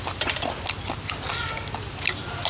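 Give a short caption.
Close-miked eating: wet chewing and crunching of spicy papaya salad with paddy-field snails and crisp bitter gourd.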